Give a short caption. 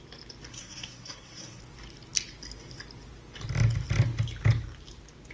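Close-miked chewing and biting of a beef quesadilla and tortilla chips: scattered crunches and wet mouth sounds.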